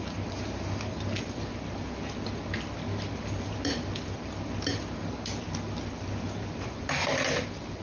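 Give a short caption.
Kitchen scissors snipping through dry, crisp Arabic flatbread (kubos): scattered short snips and crackles.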